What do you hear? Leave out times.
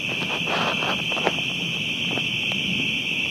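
Steady high-pitched chorus of night insects, an unbroken trill, with a few faint clicks.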